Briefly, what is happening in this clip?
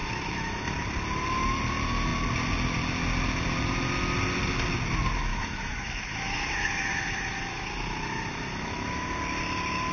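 Go-kart engine heard from onboard, revving up in long rising sweeps and dropping back sharply again and again as the kart is driven around the track.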